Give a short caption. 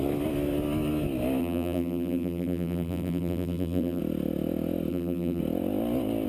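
A 2006 Yamaha YZ250F's 250cc single-cylinder four-stroke engine, heard close up from a handlebar camera, revving up and down over and over as the dirt bike accelerates, shifts and backs off around a motocross track.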